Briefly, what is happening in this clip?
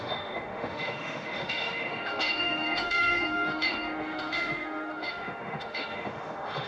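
Train rumbling and rattling.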